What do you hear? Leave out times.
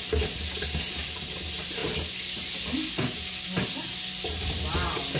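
Drinking glasses being handled and set down during unboxing: scattered light clicks and knocks over a steady hiss.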